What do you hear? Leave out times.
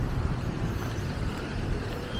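Steady, low rumbling outdoor background noise that rises and falls in level, with no single distinct event standing out.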